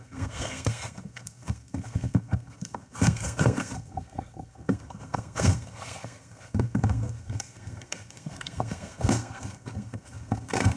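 Folding multitool knife being handled over a cardboard box: irregular clicks, knocks and short scrapes, the loudest knock about nine seconds in. Near the end the blade starts cutting into the box.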